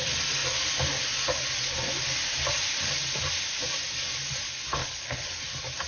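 Chicken pieces sizzling in hot oil in a nonstick wok as a spatula stirs them: a steady frying hiss with scattered clacks and scrapes of the spatula against the pan. The two sharpest clacks come about four and a half seconds in.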